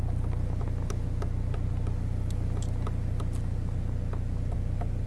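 Scattered sharp clicks at irregular intervals, about fifteen over several seconds, over a steady low hum.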